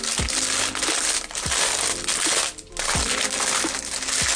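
Thin clear plastic wrapping crinkling and rustling as it is pulled by hand off a new binder and its plastic card sheets.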